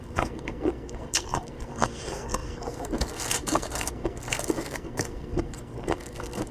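Close-miked eating of roast rotisserie chicken: chewing and mouth clicks, with the crackle and crinkle of aluminium foil as the chicken is pulled apart on its foil-lined tray, busiest in the middle.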